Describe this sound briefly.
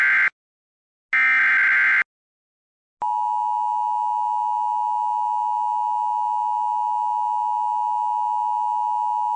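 Emergency Alert System SAME header.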